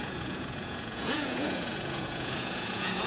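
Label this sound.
RC boat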